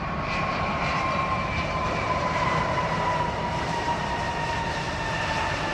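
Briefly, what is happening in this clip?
Jet airliner engines: a faint low rumble with a steady hum.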